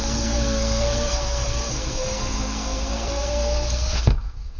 Sound effects > Vehicles
Ford 115 T350 - Window up
A2WS, Mono, France, Tascam, 115, Ford, Ford-Transit, SM57, Van, Single-mic-mono, T350, 2003, Vehicle, 2025, Old, FR-AV2, August, 2003-model